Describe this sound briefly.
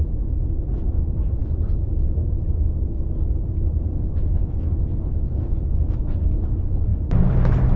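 Wind rumbling on the microphone, a steady low noise.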